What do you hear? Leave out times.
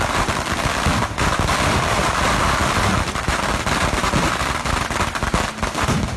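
A long string of firecrackers going off in a rapid, continuous crackling barrage.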